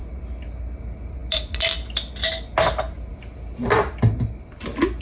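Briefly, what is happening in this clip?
Kitchen clatter: a string of sharp clinks and knocks as a spoon, seasoning jar and dishes are handled on a countertop, a few with a brief ringing note.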